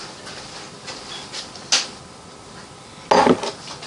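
A drinking glass is set down hard on a tabletop about three seconds in: one sharp knock, then a couple of smaller rattles. A faint click comes before it.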